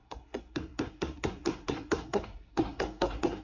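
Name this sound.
hammer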